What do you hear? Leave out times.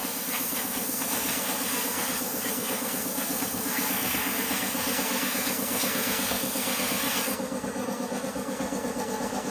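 Paint spray gun hissing as brown paint is sprayed, over the steady, rapidly pulsing hum of a running air compressor.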